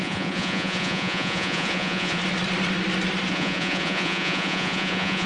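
Model railway locomotive's DCC sound decoder playing a steady engine-idling sound: a constant low hum under an even hiss.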